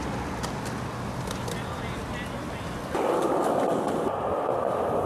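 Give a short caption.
Outdoor street noise.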